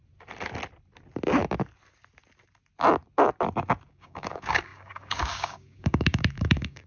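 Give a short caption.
Toy packaging and small plastic-wrapped pieces handled and torn open: a long, irregular run of tearing, crinkling and scraping sounds with small knocks.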